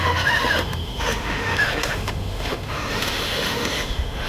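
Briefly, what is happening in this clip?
RC rock crawler's brushless motor and geared drivetrain whining in short stop-start bursts as it climbs over logs, the pitch rising and falling with the throttle, with clicks and knocks from the tires and chassis against the wood.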